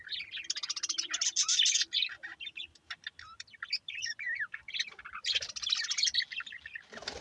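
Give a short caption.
A flock of budgerigars chirping and chattering in bursts.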